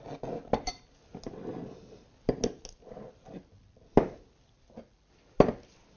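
Stemmed glass dessert coupes being set down on a countertop one after another: four sharp clinks about a second and a half apart, with faint handling noise between them.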